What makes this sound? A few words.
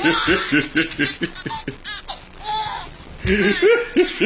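laughter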